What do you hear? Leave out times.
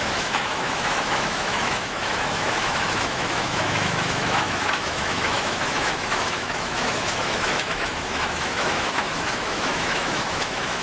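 Steady rain falling on a wet paved road, puddles and roadside plants: an even, unbroken hiss of drops.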